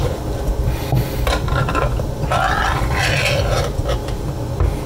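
Pull-tab lid of a metal food can being peeled back and torn off the rim: faint scraping and tearing of thin metal, with a few sharp clicks.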